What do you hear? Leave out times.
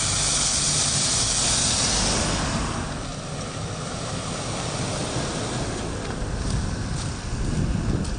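Icy street sounds.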